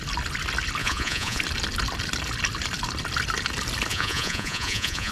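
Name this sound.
stream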